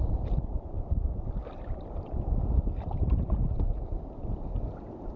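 Wind buffeting the microphone over water lapping and sloshing close by, a deep steady rumble with a few faint ticks.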